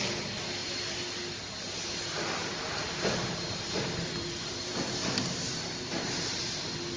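Steady hum and hiss of workshop machinery, with a faint low tone that comes and goes and a few light knocks.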